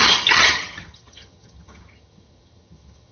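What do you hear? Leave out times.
Slime-filled latex balloons being squeezed out through their necks.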